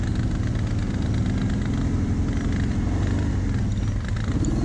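Quad bike (ATV) engine running at low revs close to the microphone, with the camera quad moving slowly. About four seconds in, the engine note sags briefly, then rises as it is revved.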